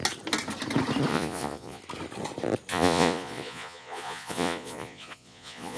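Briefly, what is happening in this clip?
Water splashing and pouring in several separate bursts as a metal cooking pot (sufuria) is rinsed with water scooped from a bucket, with chickens clucking.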